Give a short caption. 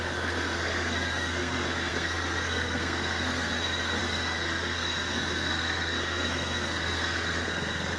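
Fire truck's engine running its water pump, a loud steady drone with no change throughout, mixed with the voices of a crowd.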